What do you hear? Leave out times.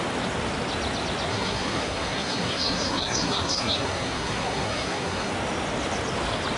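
Outdoor ambience.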